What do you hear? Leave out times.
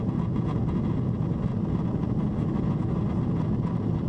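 Steady cabin noise of a Boeing 777-300ER in the climb, heard from a passenger seat: a dense, even low rush of airflow and engine sound that does not change.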